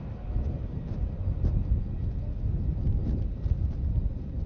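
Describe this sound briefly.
Low rumble of a distant Airbus A321neo jet airliner climbing away on a go-around, swelling and fading in gusts, mixed with wind buffeting the microphone.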